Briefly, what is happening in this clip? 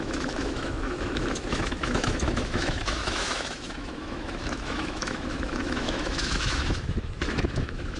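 Mountain bike riding fast downhill on a leaf-covered dirt trail: a steady rumble of tyres on dirt and dry leaves, with the bike rattling and knocking over bumps.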